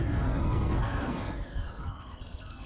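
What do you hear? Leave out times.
A motor vehicle passing close by.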